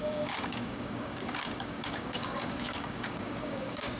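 Typing on a computer keyboard: irregular keystroke clicks, a few a second.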